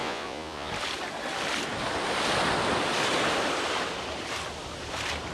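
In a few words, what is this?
ocean waves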